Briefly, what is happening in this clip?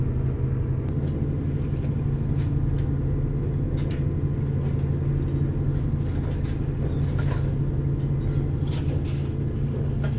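Steady low drone of a commercial fishing boat's engine and machinery heard from inside the vessel, with scattered light clicks and knocks.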